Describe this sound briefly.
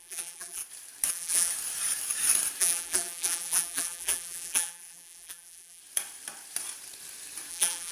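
Crushed garlic sizzling in hot olive oil and pork lard in a small stainless-steel saucepan, stirred with a metal spoon that clicks and scrapes against the pan again and again.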